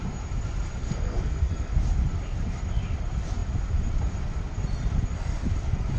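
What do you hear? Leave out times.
A cow being milked by hand into a steel pail.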